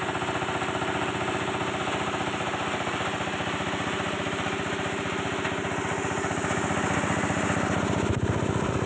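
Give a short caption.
8.5 hp single-cylinder diesel engine running a multipurpose chopper-grinder under load, a loud steady engine beat mixed with the grinding of material through the mill.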